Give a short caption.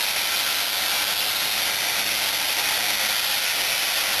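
Diesel locomotive running in a shed yard: a steady rushing engine noise over a low hum.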